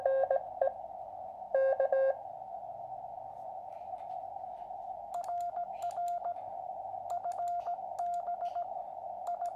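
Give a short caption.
QCX transceiver receiving a Morse code (CW) signal: a keyed tone beeping out dots and dashes over a steady band of receiver hiss.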